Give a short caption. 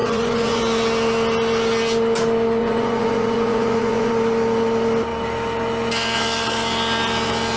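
Jointer running with a steady motor hum while a rough-sawn mahogany board is fed across the cutterhead to flatten one edge.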